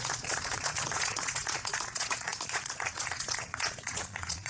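Audience applauding: many hands clapping in a dense, irregular patter that thins out and stops near the end.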